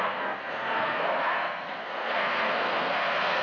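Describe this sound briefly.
Four Blue Angels F/A-18 Super Hornet jets flying over low in diamond formation.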